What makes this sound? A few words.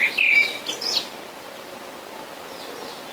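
bird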